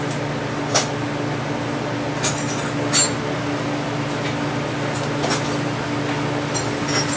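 Steady low hum with several short, light clicks and clinks scattered through it, the sharpest one near the end.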